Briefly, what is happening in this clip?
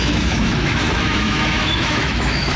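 Freight train of open-top hopper cars rolling past: a steady noise of wheels on rail.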